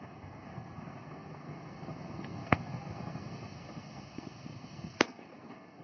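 Fireworks display: a low, continuous rumble of shell bursts with two sharp bangs, one near the middle and a louder one about two and a half seconds later. The rumble fades near the end.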